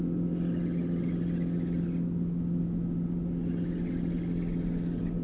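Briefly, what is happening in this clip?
Motorboat engine running steadily on the river, a low even hum that slowly fades.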